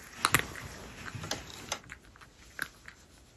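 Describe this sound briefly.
Cat chewing dry kibble from a shallow dish: quiet, irregular crunching.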